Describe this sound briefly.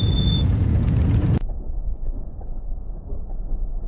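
A line of motorcycles, among them Harley-Davidson touring bikes, riding past close by, their engines running loud and low.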